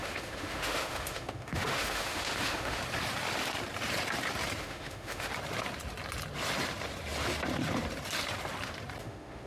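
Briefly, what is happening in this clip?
Dry leaves and brush rustling and crackling as woody forest vines are tugged down through the undergrowth.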